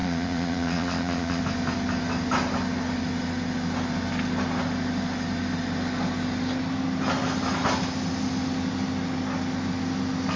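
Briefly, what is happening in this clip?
Hidromek backhoe loader's diesel engine running steadily with a constant hum.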